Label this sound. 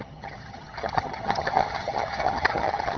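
fish splashing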